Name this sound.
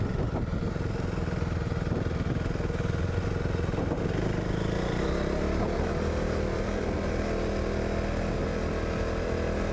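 motorcycle engine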